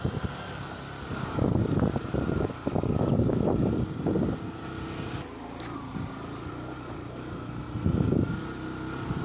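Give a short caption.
Motorcycle engine running at a steady pace on a rough dirt track.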